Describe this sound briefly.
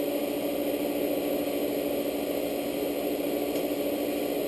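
Steady electrical hum of a TIG welding machine running, a few fixed tones with no change in level while the arc is struck and stopped.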